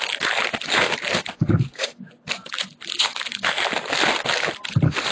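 A trading-card pack's foil wrapper being torn open and crinkled by hand, with the cards handled, as a dense run of crackles. Two short low thumps come about one and a half seconds in and again near the end.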